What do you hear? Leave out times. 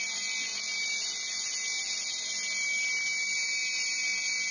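CNC busbar processing machine running with a steady high-pitched whine.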